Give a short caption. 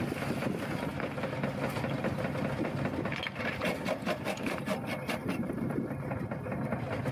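Steady engine and machine noise.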